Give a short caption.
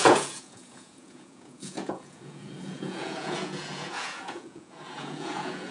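Handling noise from a cling-wrapped clear plastic display case on a wooden base being lifted out of its foam packaging and set down on a table: rustling and scraping that comes and goes, with a few sharp knocks.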